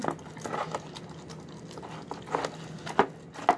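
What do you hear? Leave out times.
A dog eating wet, sloppy food from a plastic bowl: continual wet chewing and smacking, with bursts of louder clicks as it bites and gulps.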